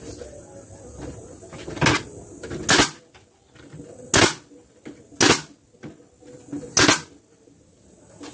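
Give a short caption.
Pneumatic brad nailer firing nails into pine slats: several sharp clacks, each with a short puff of air, at irregular intervals. Lighter knocks come from the wood being handled between shots.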